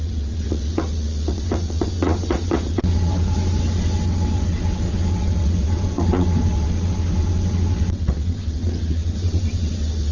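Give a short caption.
Scattered light clicks and taps of knife handle parts being handled and fitted: wooden handle scales pressed onto the tang and a C-clamp put on and tightened.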